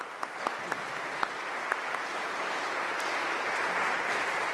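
Audience applauding: a few scattered claps at first, thickening into steady applause that grows louder and begins to die away near the end.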